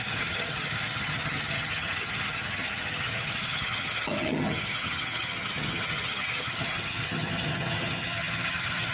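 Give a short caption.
Spicy fish curry gravy simmering and sizzling in a non-stick kadai on a gas burner: a steady hiss.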